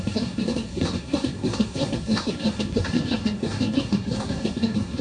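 Metal ladle clattering and scraping against a wok in quick, uneven strokes as food is stir-fried, over a steady low hum in a restaurant kitchen.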